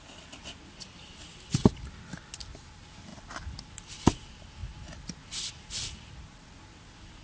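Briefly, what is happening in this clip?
Small carving knife cutting chips out of a soft wooden blank by hand: scattered short scrapes and clicks.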